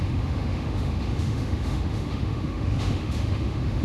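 Steady low background rumble, the shop's ambient noise, with a few faint soft rustles.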